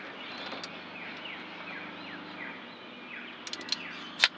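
Ratcheting crimping tool closing a crimp on a cable connector: a few light ratchet clicks, then one sharp click near the end as the ratchet lets go, the sign that full crimping pressure has been reached. Behind it, a bird repeats a short falling chirp over a steady low hum.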